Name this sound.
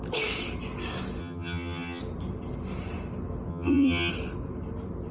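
person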